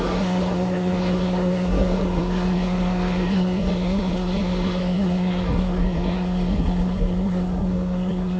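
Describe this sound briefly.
Boat engine running at a steady pitch, an unchanging hum over a rushing noise of water and wind.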